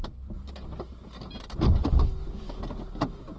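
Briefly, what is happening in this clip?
Low steady hum inside a stopped car.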